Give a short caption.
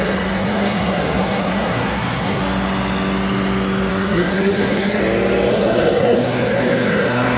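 Backpack leaf blowers and a tractor engine running together.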